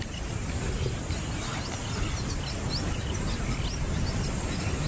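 Bush ambience: small birds giving short chirps throughout, over a steady background rumble and a faint high steady drone.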